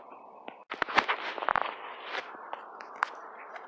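Handling noise from a handheld phone: rustling with scattered sharp clicks and knocks, broken by a brief drop-out about a second in.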